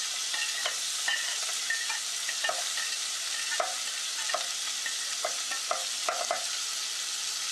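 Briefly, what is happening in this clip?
Chopped white onion sizzling in melted butter in a saucepan: a steady high frying hiss.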